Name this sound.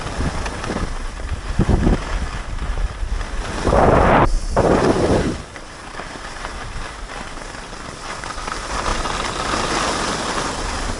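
skis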